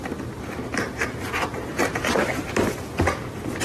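Fingers prying at the flap of a small cardboard box, a few short, faint scratches and clicks of cardboard.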